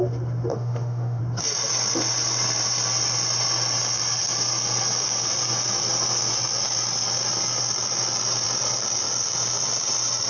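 Electric arc welding on a steel sprayer wheel: the arc strikes nearly one and a half seconds in and runs as a steady, even hissing sizzle. A low electrical hum sits underneath.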